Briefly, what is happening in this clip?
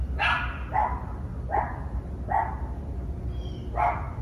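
A neighbourhood dog barking: about six short single barks, faint and unevenly spaced.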